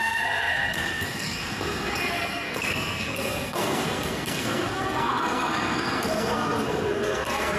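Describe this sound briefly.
Badminton rackets striking a shuttlecock during a doubles rally in a large sports hall.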